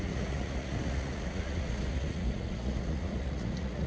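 Steady wind blowing across the microphone over small waves washing onto a sandy beach.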